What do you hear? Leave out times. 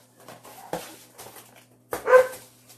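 A dog barking: four short, sharp barks spaced unevenly.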